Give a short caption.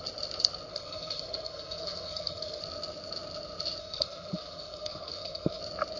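Underwater ambience picked up through a camera's waterproof housing: a steady hum and a high whine.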